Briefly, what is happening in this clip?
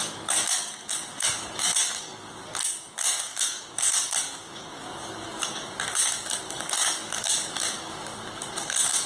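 A plastic 3x3 Rubik's cube clacking as its layers are turned during a solve: quick runs of clicks broken by short pauses.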